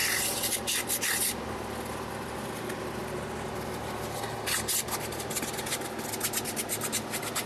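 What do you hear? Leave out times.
Gloved hands and a trowel scraping and rubbing across the surface of freshly packed castable refractory, smoothing it level in the steel ring.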